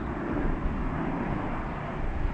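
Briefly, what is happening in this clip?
ATR 72-500 turboprop with six-blade propellers climbing out and passing low overhead.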